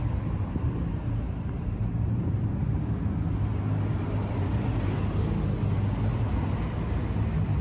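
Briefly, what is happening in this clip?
Steady roar of busy city road traffic, cars and buses passing close by.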